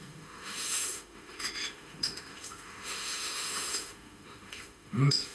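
Metal spoon clinking and scraping against a small plate as food is scooped up and eaten. There are a few sharp clinks with a short ring, the loudest pair near the end, and soft noisy stretches in between.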